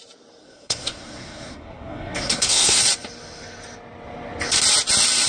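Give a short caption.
MIG welder laying spot welds on sheet metal.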